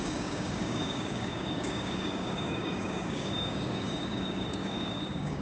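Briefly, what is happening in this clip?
ICE high-speed train rolling slowly through the station with a steady rumble.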